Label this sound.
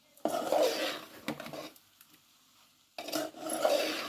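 spoon stirring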